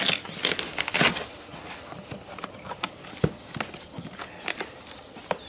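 Cardboard box being opened by hand: a loud stretch of tape tearing and cardboard scraping in the first second or so, then quieter scattered rustles and clicks as the flaps are folded back.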